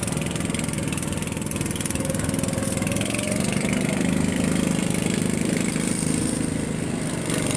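Small boat's outboard motor running steadily at a moderate, even pace, fading away just before the end.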